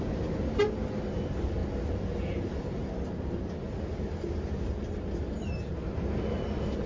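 Hino AK8 bus under way, heard from inside the cabin: steady diesel engine and road noise, with one short knock about half a second in.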